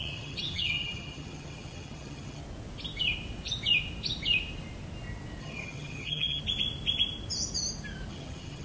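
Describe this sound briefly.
Small birds chirping outdoors.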